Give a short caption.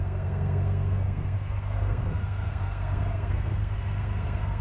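Long-tail boat's engine running steadily under way, a constant low drone with an even rush of water and wind noise over it.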